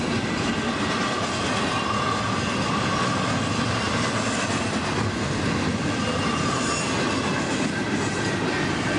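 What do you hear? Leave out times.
Union Pacific double-stack intermodal freight cars rolling steadily past, a continuous rumble of wheels on the rails, with the grade-crossing signal bells ringing over it.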